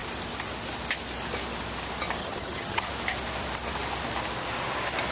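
Steady rain falling, with scattered sharp drops and drips ticking on nearby surfaces.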